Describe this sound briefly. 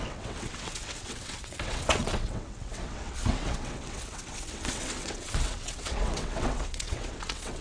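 Hands scooping dry, gravelly dirt and letting it pour through the fingers: a steady rustling patter of falling grains, with small stones clicking and soft thuds as handfuls land.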